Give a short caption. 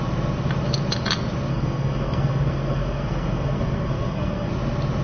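Steady low mechanical hum of workshop machinery.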